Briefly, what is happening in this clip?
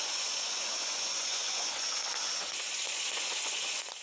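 Open wood fire crackling with sharp pops under a foil-wrapped whole fish on a wire grill, with a steady sizzle and hiss of cooking.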